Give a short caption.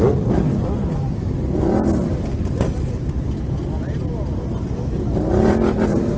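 Motorcycle engines running at idle in a group of parked bikes.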